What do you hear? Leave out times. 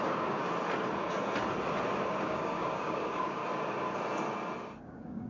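Aircraft assembly plant noise.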